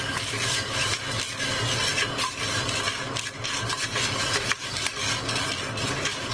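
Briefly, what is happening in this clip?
Coffee beans being stirred and tossed in a clay pot during home roasting: a steady, dense rattle and scrape of many hard beans against the pot.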